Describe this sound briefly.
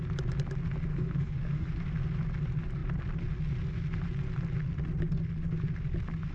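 Wind rushing over a chest-mounted camera's microphone while a mountain bike rolls over a dirt trail, with scattered clicks and knocks from the bike over bumps.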